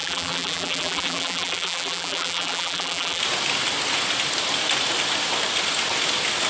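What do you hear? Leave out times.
Heavy rain pouring steadily, an even hiss of falling water.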